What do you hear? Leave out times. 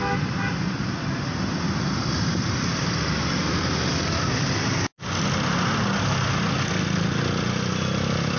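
Road roller's diesel engine running, mixed with the steady rumble of passing street traffic.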